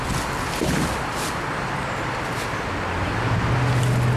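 Brush being pulled and broken by hand, with one sharp snap about a second in. From about three seconds a steady low engine hum comes in and grows louder.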